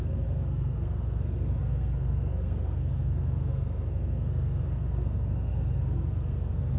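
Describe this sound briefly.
Steady low rumble and hum of background noise, even throughout, with no distinct events.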